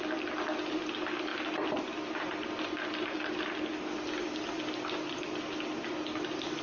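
Breaded chicken skewers deep-frying in hot oil in a small steel pot: a steady crackling sizzle full of tiny pops. A short knock about one and a half seconds in, over a steady low hum.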